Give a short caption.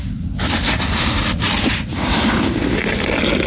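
A hand digging into damp, gritty soil in a hole, with irregular scrapes and small clicks as the earth is pressed and scooped.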